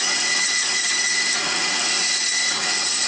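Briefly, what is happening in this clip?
Craftsman benchtop band saw running and cutting through a block of wood: a steady motor hum with a continuous cutting noise.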